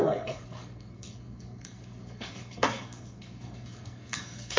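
Chef's knife cutting garlic on a cutting board: a few short, scattered knocks as the blade meets the board.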